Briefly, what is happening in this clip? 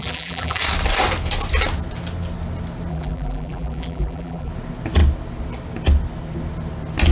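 Glossy Panini Mosaic trading cards being flipped one by one off a stack by hand, making irregular light clicks and slides.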